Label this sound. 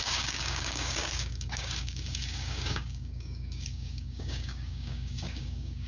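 plastic film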